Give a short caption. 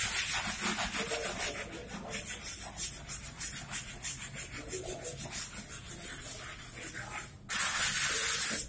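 Sandpaper rubbing on wood by hand in runs of quick strokes, broken by four short, loud bursts of hissing air.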